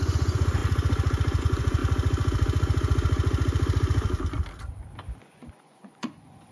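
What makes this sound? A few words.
engine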